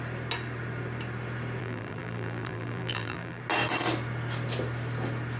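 Cutlery and dishes clinking: a fork tapping against a ceramic baking dish, then a louder cluster of glassy clatters about two-thirds of the way through, as of a glass lid being set on the dish. A steady low hum runs underneath.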